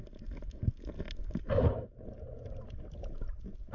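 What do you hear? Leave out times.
Underwater sound through an action camera's waterproof housing: a steady low rumble with muffled swishing water and irregular knocks and thumps against the housing.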